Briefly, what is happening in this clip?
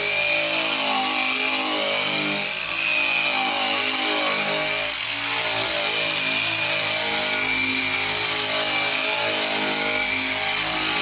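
Eastwood Contour SCT, a handheld electric drum sander, running against bare sheet steel as it scuffs and smooths a butt-welded quarter panel for body work.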